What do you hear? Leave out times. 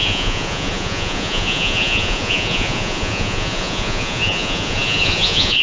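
A bird singing a short, fast trilled phrase that swells and ends abruptly.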